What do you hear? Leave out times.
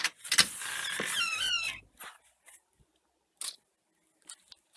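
Footsteps and handling noises: scattered clicks and rustles.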